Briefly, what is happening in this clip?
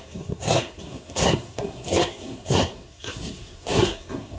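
Large fabric shears cutting through folded cloth on a table.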